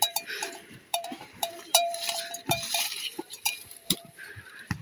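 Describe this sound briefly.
Water buffaloes feeding in dry maize stalks and leaf litter: irregular crunching, rustling and sharp clicks.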